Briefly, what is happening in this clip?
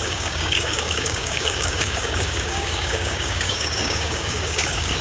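Outdoor waterside ambience: a steady low rumble of wind on the microphone under a faint trickle of water, with occasional short high chirps and a few sharp clicks.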